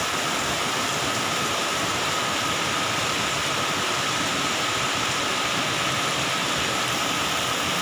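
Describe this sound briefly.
Heavy cyclone rain pouring steadily onto open ground and trees, a dense, even rush of noise that does not let up.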